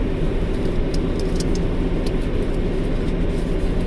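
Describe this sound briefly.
Car engine idling steadily, heard from inside the cabin of the stationary car, with a few small clicks and ticks here and there.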